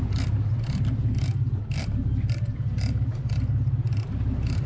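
A fishing boat's engine running steadily with a deep hum, with irregular sharp clicks and knocks over it, about two or three a second.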